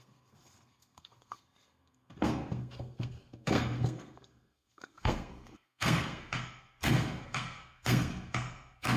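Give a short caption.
Hand tools working a rusty nut and bolt out of the cast-iron frame of an antique bread slicer: light metal clicks and scrapes of pliers on the square nut.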